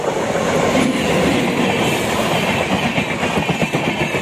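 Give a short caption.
Passenger train hauled by a WAP-7 electric locomotive passing at speed without stopping. It comes in with a sudden loud rush.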